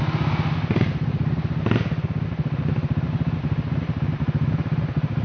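Off-road motorcycle engine running steadily at low revs close by, its fast even firing beat unchanging, with a couple of sharp clacks about a half and one and a half seconds in.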